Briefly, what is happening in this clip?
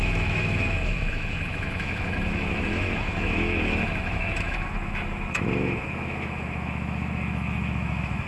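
Idling engine of a stopped off-road vehicle, running steadily.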